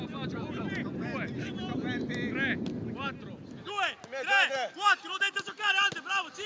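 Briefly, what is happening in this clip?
Footballers' training session.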